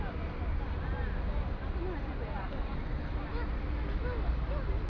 the Bund, Shanghai - Tourist area
Many tourists, The sound of the river boat, Binaural recordings, Zoom H6+ Soundman OKM II
Shanghai, China